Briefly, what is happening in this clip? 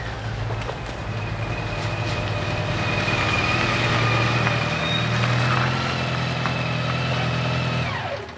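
A motor vehicle's engine running steadily with a high whine over its hum.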